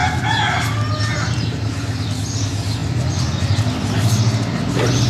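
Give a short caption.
Fingernails pinching and crushing nits pulled from hair: a few small sharp clicks, over a steady low hum.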